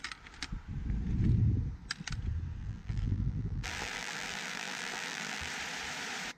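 Low wind rumble on the microphone with a few sharp clicks, then, about three and a half seconds in, a small mountain waterfall splashing down rock: a steady rush that cuts off suddenly shortly before the end.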